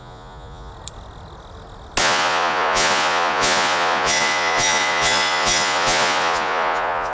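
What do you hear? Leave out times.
Beretta 21A .22 pistol fired one-handed with CCI Stinger rounds.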